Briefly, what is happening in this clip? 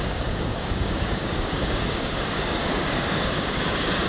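Sea waves breaking and surging steadily against a rocky shore, with wind buffeting the microphone.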